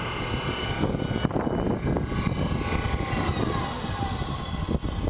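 Homemade electric outboard motor built from an angle grinder, running on 120-volt AC, whining steadily over loud low rushing noise. About three seconds in, its pitch glides down as it is slowed on the variable speed control.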